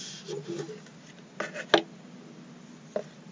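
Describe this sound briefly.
Plastic tub scraping and crackling as a cured resin casting is worked out of it, with a few sharp clicks and knocks.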